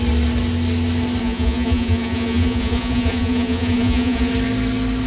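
Large RC model helicopter's motor and rotor running at a steady speed while it sits on the ground, a constant whine, with rotor wash buffeting the microphone in low gusts.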